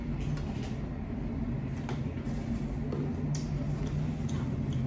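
Scattered soft clicks and mouth sounds of a person drinking from a plastic water bottle and then chewing, over a steady low hum.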